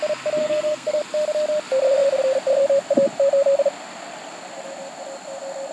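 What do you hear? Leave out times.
Morse code (CW) signals in a Mountain Topper MTR4B transceiver's audio: rapid on-off keyed tones near one pitch, with a few stations at slightly different pitches, over noisy band static. They are CWT contest exchanges of callsigns, names and member numbers.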